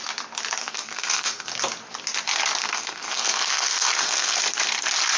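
Scissors snipping through a plastic mailing bag, a run of short sharp clicks, then the crinkling of plastic packaging as a clear bag of wire connector leads is pulled out and handled, densest about three and a half to five seconds in.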